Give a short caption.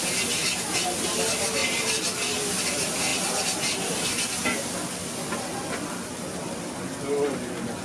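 Mee goreng noodles sizzling in a hot wok as they are stirred and tossed with a metal ladle.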